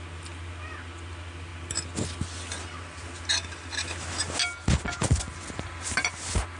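A fork and spoon clinking and scraping against ceramic plates as noodles are served onto a small plate, with a few heavier knocks in the second half. A steady low hum runs underneath.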